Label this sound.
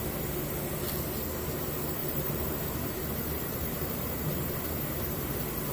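gas hiss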